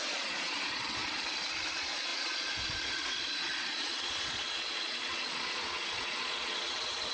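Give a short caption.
Angle grinder with a cutting disc slicing through a rusty steel plate: a steady high-pitched whine and hiss.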